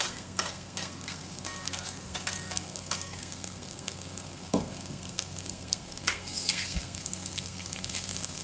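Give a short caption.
Thinly sliced garlic sizzling in oil on a hot teppanyaki griddle: a steady frying hiss full of small crackling pops, over a faint low hum.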